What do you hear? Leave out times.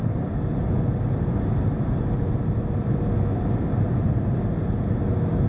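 Cabin noise inside an Airbus A320 airliner landing and slowing on the runway: a steady rumble of engines and rushing air.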